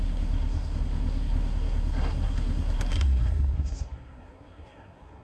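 Vehicle engine idling steadily, then a short louder rumble about three seconds in as it is switched off, leaving a much quieter background.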